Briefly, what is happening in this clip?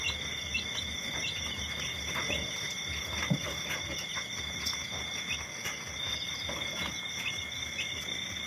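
Night chorus of crickets, a continuous high trill.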